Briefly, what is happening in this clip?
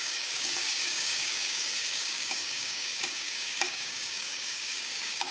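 Chopped tomatoes, onions and whole spices sizzling in hot oil in a kadai, with a steady hiss.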